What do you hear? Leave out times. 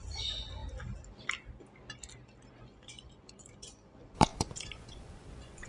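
Fingers mixing rice and vegetables by hand on a steel plate.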